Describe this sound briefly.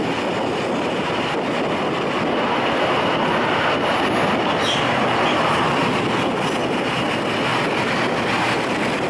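Narrow-gauge diesel railcar running along the track: a steady rumble of engine and wheels on rail.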